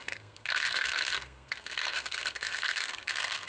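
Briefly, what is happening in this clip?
Small polished black stones clattering and clinking against each other and a plastic tub as a hand scoops and stirs through them.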